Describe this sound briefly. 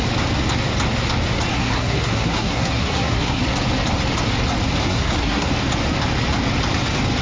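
New Holland combine harvesting soybeans, its engine and threshing machinery running steadily.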